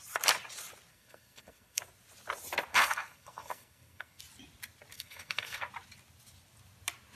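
Sheets of paper being handled and slid across a desk: a string of short rustles, the loudest about half a second and three seconds in.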